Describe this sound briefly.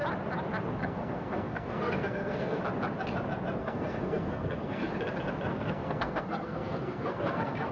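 Loud laughter from many overlapping voices, layered into a dense, unbroken din with wavering vocal pitches and rapid 'ha' bursts.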